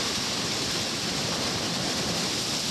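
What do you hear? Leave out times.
Steady rushing wind noise outdoors.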